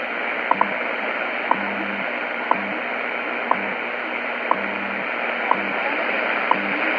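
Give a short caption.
WWV time-signal station on 5 MHz shortwave, heard through a Tecsun PL-600 receiver.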